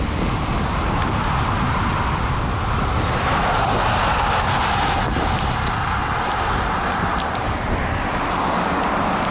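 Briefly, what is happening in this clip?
Wind buffeting the microphone of a bike-mounted action camera while riding along a road, mixed with road and traffic noise.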